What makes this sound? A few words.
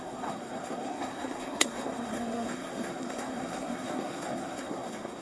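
diesel locomotive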